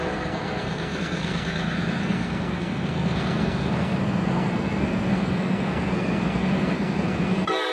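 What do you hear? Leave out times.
Diesel freight locomotive running with a steady low engine drone as it approaches, sounding its horn: one short blast.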